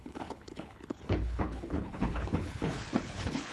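Footsteps crunching on gravel. A loud low rumble of wind on the microphone comes in about a second in and lasts a couple of seconds.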